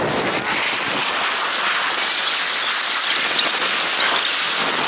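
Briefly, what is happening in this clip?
Wind buffeting the microphone of a phone filming from a vehicle moving along an open highway, a loud, steady rush.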